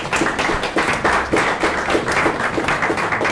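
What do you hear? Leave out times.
Audience applauding: dense clapping that starts suddenly as a poem ends.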